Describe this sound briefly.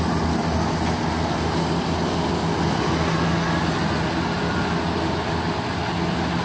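Kubota DC70 rice combine harvester's diesel engine running steadily as the machine cuts and threshes rice, a constant low hum.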